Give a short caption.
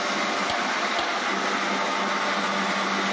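Paper-converting plant machinery running.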